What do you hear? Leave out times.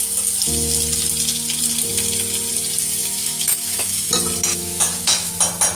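Chopped onion hitting hot oil in a kadhai.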